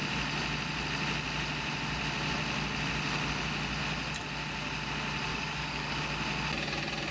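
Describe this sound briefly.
Fire engine's engine idling steadily.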